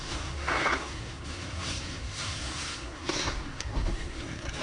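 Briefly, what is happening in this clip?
Scattered knocks, clicks and rustles of a person getting up from a wooden chair, fetching a paper towel and sitting back down to wipe his sweaty face.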